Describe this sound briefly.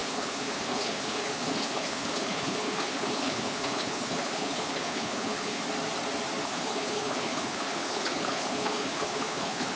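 Floured parrotfish frying in hot oil in a cast-iron pan: a steady, loud sizzle with scattered small crackles, over a steady low hum.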